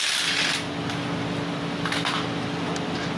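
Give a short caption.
Aluminium AC condenser and radiator being worked apart by hand.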